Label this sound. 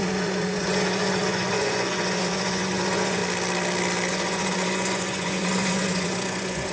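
milling machine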